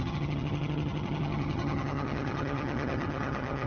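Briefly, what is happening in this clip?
Brush Master chipper shredder's small gas engine running steadily with an even rapid pulse, with no branch feeding through it.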